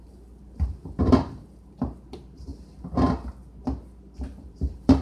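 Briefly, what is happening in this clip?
Hands kneading sticky bread dough in a stainless steel mixing bowl.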